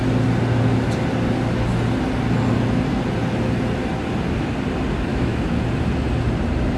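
Steady low hum over a broad rumble of railway station platform background noise, with no distinct event standing out.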